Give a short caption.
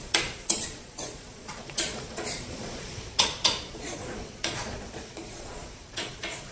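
Metal spoon clinking and scraping against a black iron kadai as food is stirred in it. The sharp, irregular clinks often come two or three close together.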